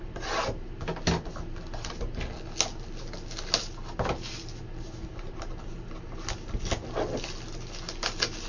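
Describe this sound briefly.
Trading-card boxes being handled on a table: repeated rubbing and scraping of cardboard with light taps as hands slide, open and stack the boxes, over a steady low hum.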